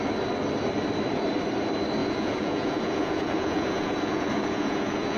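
Wire electroplating production line running in a factory hall: a steady, unbroken machinery noise with a thin high whine over it.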